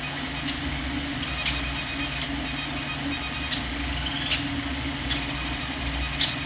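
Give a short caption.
VzBoT 330 3D printer running a print: a steady low hum from its fans and CPAP cooling blower.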